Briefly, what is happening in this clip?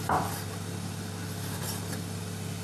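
Japanese kitchen knife slicing cherry tomatoes on a wooden cutting board.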